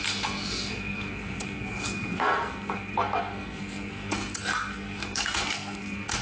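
A spoon scraping and knocking against the inside of an opened tuna tin while scooping the tuna out, in scattered short clicks and scrapes, over a steady low hum.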